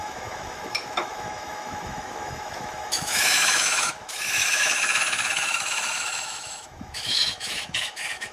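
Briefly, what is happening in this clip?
A wood lathe runs with a steady hum while a hand-held turning tool cuts into the spinning wood blank.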